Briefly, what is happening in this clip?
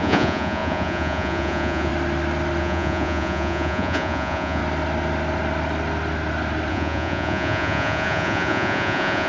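Diesel engine and hydraulics of a Caterpillar tracked excavator working steadily under load as it digs soil, swings and dumps it into a dump truck bed, with the engine's pitch shifting as the arm moves.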